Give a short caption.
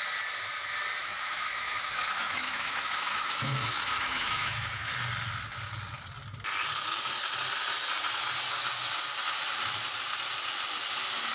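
Angle grinder with a sanding disc on a backing pad, running with a steady high whine as it sands a steel blade cut from an old hand saw.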